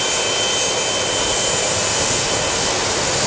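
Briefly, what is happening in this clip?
Boeing 757-200 jet engines running at low power as the airliner moves along the runway: a steady jet rumble and hiss.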